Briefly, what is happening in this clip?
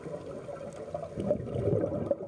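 Muffled water sloshing and gurgling, recorded by an action camera sealed in its waterproof case in the water. It sounds dull.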